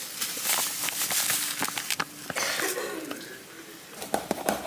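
Fish fry mix poured from a crinkly bag into a plastic food-storage canister, a rustling hiss with scattered clicks, then a quick run of clicks near the end as the canister's pop-up seal lid is handled.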